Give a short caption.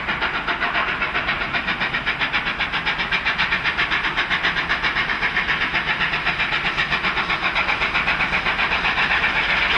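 Steam locomotive 3801, a NSW C38-class 4-6-2, working a passenger train with a fast, steady beat from its exhaust.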